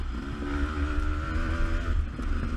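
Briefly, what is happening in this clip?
Beta 300RR two-stroke enduro motorcycle ridden on a trail, its engine pitch rising and falling as the throttle is worked, over a heavy low rumble.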